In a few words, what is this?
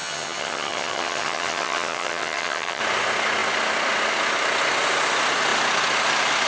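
bus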